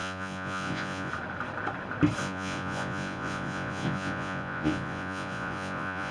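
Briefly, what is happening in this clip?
Paste wax being rubbed into stripped pine door panels with a small hand pad: a soft, continuous scrubbing with scattered light knocks and ticks.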